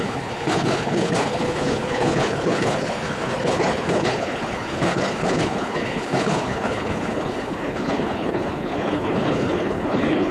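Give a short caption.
E231-series Joban Rapid electric train pulling out and gathering speed: its wheels clack over the rail joints in quick pairs as each car passes, under a motor whine that rises in pitch.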